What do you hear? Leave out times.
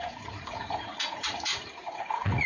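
Female white-rumped shama calling to the male.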